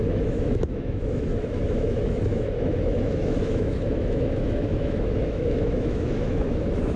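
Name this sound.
wind noise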